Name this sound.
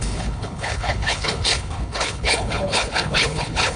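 hacksaw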